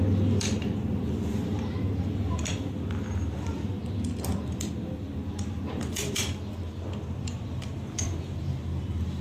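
Sharp metal clicks and taps from the parts of a Chinese B2 air rifle being handled and fitted together during reassembly: about nine separate clicks at uneven intervals, the loudest a close pair about six seconds in.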